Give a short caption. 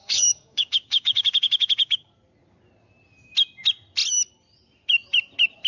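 Grey-cheeked bulbul (cucak jenggot) singing.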